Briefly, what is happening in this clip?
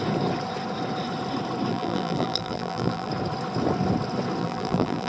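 Small boat's engine idling steadily, with water lapping against the hull and wind on the microphone.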